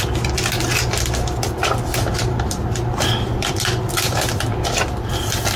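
Paper sheets and stickers being handled: a string of small, crisp, irregular rustles and taps.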